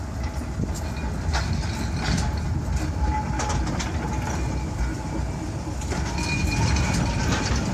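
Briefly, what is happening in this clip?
1903 Sydney tramway freight car 24s rolling slowly along the track: a steady low rumble from its wheels and running gear, with frequent clicks and knocks over the rail.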